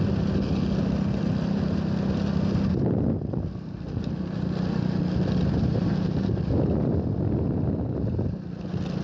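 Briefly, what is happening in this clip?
The engine of a moving road vehicle running at a steady cruising speed, with road and wind noise.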